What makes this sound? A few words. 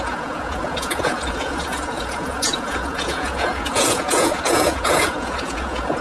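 noodle slurping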